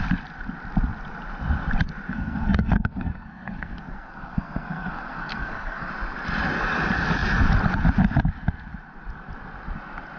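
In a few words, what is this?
surf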